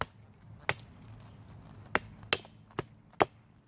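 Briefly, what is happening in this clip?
Small hatchet chopping into a hard, resin-soaked pine fatwood knot.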